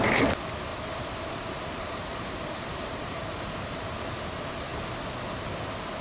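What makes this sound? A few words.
rustling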